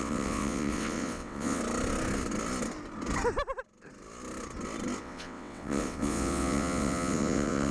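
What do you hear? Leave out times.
Kawasaki KX100 two-stroke dirt bike engine being ridden hard, revving up and down with the throttle so its pitch keeps rising and falling.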